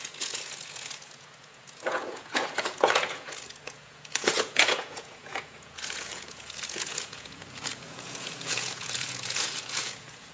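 Thin clear plastic bag crinkling in the hands in irregular bursts as the power adapter packed inside it is handled. It is loudest between about one and a half and five and a half seconds in, then lighter.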